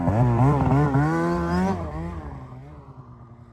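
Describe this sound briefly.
Snowmobile engine revving hard, its pitch wavering up and down with the throttle.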